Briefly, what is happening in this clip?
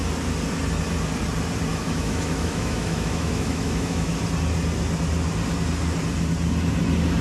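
Motorboat engine running steadily at cruising speed, a constant low drone under the rush of wind and water from the moving hull.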